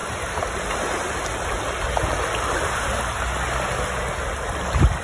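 Shallow sea water washing and rippling over a sandy shore, a steady wash, with a brief low thump about five seconds in.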